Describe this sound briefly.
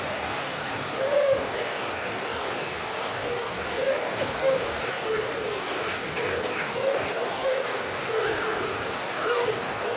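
Background animal calls over a steady hiss.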